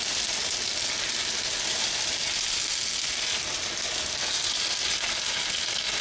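Egg-battered chicken cutlets sizzling as they fry in olive oil in a skillet, a steady, fairly faint hiss. A few light clicks of a spatula and fork against the pan as the pieces are turned.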